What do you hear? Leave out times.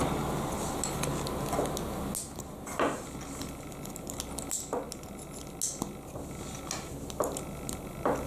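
LEGO plastic bricks clicking and snapping as they are pressed together and handled by fingers: irregular sharp clicks, a few louder than the rest, over a steady low hum.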